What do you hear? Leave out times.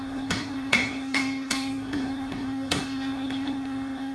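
Hand hammer striking a glowing axe blank on an anvil during fluxless forge welding of the eye to the blade.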